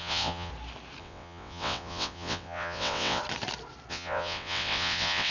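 Crisp crackling and flicking of polymer Mexican 20-peso banknotes being thumbed through and counted, in quick bunches of snaps, busiest in the second half.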